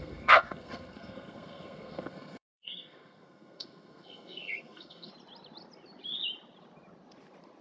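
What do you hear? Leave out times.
Wild birds singing outdoors.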